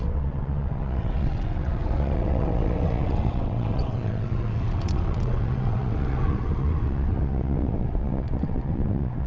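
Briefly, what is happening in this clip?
Road traffic: a vehicle passing.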